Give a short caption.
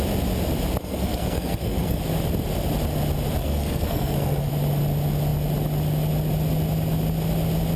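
Toyota Supra's engine under hard track driving.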